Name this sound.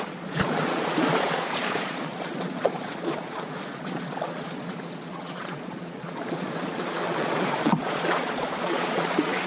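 sea water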